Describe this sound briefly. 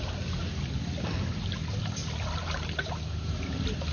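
River water flowing and trickling around people standing in it, with a few faint small splashes.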